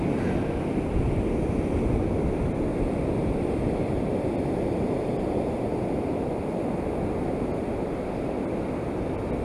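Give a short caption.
Heavy surf breaking and washing up the beach in a steady wash of noise, with wind buffeting the microphone.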